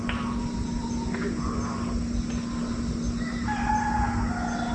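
A rooster crowing: one long call about two-thirds of the way in, over a few short bird calls earlier and a steady low hum.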